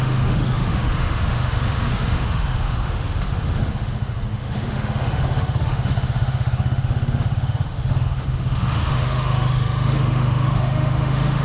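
An engine running steadily, with a constant low hum.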